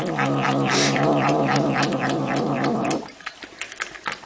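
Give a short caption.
Grey domestic cat making long, low, drawn-out vocal calls while lapping milk from a steel bowl.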